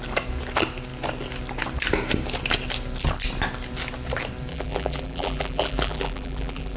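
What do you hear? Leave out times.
Close-miked eating: biting into and chewing a slice of veggie pizza, with a steady stream of irregular wet mouth clicks and small crunches of the crust.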